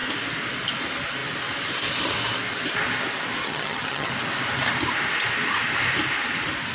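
Close-miked eating sounds: chewing and wet mouth noises as rice and fried instant noodles are eaten by hand, over a steady background hiss with a few small clicks and a brief louder noise about one and a half seconds in.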